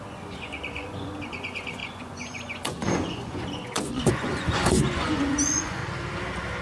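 Pop rivets being set with a hand rivet gun: a few sharp snaps as the rivet mandrels break, about four of them between two and a half and four and a half seconds in.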